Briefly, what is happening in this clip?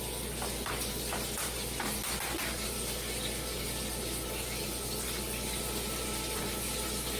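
A utensil scraping and tapping against a disposable aluminium foil pan while stirring wet chicken dressing. Scattered clicks.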